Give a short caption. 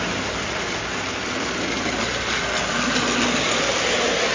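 Marx 400 toy electric steam locomotive running on tubular three-rail track, pulling a train of plastic freight cars: a steady motor whir and wheel rattle.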